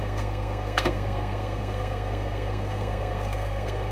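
A steady low hum with a few light clicks, the loudest a quick double click about a second in.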